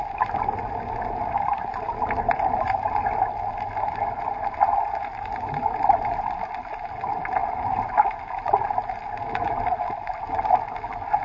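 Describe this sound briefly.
Muffled underwater sound inside a GoPro's waterproof housing while snorkeling: a steady hiss with scattered faint clicks and crackles.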